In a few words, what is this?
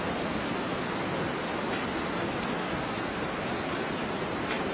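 river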